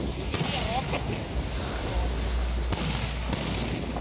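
Fireworks display: aerial shells bursting overhead in several sharp bangs a second or so apart, over a steady low rumble.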